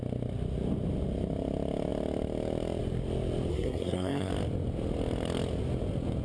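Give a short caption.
KTM 690 SMC supermoto's single-cylinder engine with an Akrapovic exhaust, ridden on the road: the revs rise and fall again and again as it accelerates and shifts through the gears.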